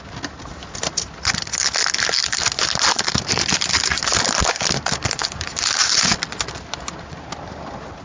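Foil trading-card pack wrapper crinkling and being torn open, in loud, irregular crackling bursts for about five seconds, starting about a second in.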